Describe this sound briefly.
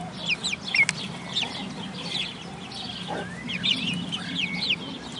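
Five-week-old bantam Wyandotte chicks peeping continuously: many short high chirps, some sliding in pitch.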